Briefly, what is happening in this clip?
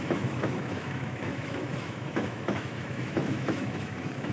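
Passing passenger train.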